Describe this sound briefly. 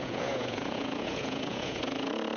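Off-road motorcycle engine heard from on board.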